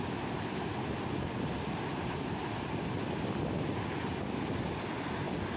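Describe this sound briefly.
Muddy floodwater rushing through rocky rapids in a swollen river: a steady, loud roar of churning water.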